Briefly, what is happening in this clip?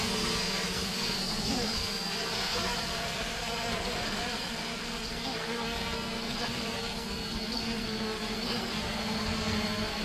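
Holybro X500 V2 quadcopter hovering: its four brushless motors and propellers give a steady buzzing hum. The pitch wavers slightly as the flight controller shifts motor speeds during an autotune.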